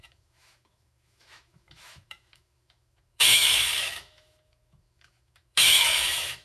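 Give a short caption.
Angle grinder wheel grinding into the steel pin of a worn car door hinge, in about ten short bursts of high grinding noise with pauses between: the head of the worn hinge pin is being ground off so the pin can be knocked out.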